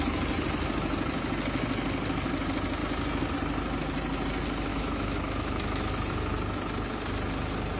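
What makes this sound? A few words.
truck engine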